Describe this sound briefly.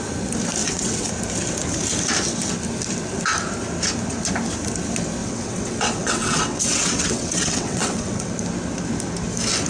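Wood fire crackling in a steel drum.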